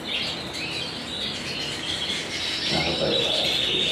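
Canary singing, a Spanish Timbrado: a continuous run of high, fast trills and rolls.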